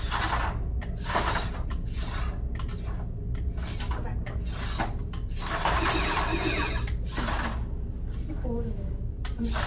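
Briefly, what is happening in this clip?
Small VEX IQ competition robot driving in short stop-start runs, its motors and plastic parts scraping and knocking against plastic game pieces on the field. The clatter is irregular.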